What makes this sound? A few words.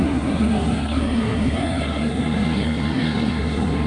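boat engine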